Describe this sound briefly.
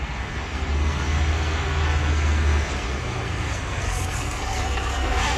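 Urban street background: a steady low rumble of road traffic and vehicle engines, slowly growing louder.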